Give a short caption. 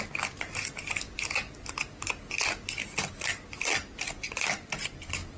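Small plastic spoon stirring and scraping in a thin plastic tray, mixing candy-kit powder and water into a thick red sauce.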